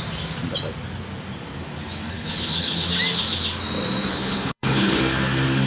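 Domestic canary singing a long, high trill that turns into a faster, lower rolling trill partway through, over a low hum. The sound cuts out for an instant near the end.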